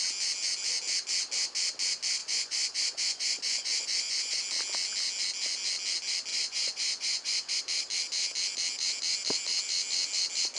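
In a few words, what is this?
cicada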